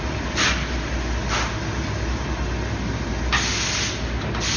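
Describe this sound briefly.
Olma OBIFOLD blanket folding machine running with a steady hum while it folds.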